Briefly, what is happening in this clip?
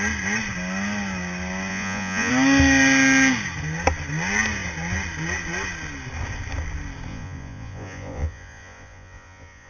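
Polaris snowmobile engine revving up and down while riding through deep powder, its pitch rising and falling again and again.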